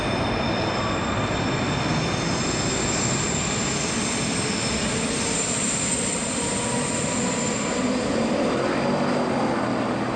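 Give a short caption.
Passenger train wheels squealing on curved track over the rumble of a train rolling slowly.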